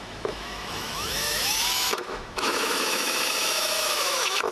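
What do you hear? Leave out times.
Cordless drill driving a hole saw into the side of a plastic air filter housing.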